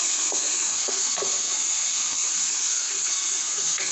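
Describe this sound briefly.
Crushed ginger, garlic and onion sizzling in hot coconut oil in a pan, stirred with a wooden spatula that knocks and scrapes against the pan in short clicks. The sizzle slowly dies down.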